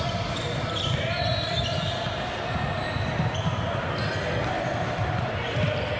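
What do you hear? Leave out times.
Basketball dribbled on a hardwood gym floor, repeated bounces under a steady hubbub of voices from players and spectators, echoing in a large gymnasium.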